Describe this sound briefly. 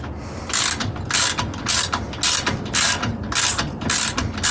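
A ratcheting hand tool clicking as a fastener at a washing machine's pump is worked loose.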